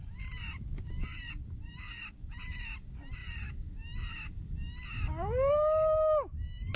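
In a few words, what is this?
predator call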